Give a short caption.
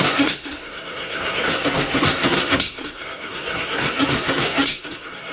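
Homemade double-expansion engine built from a two-cylinder air compressor, running with rapid clattering strokes while its flywheel spins.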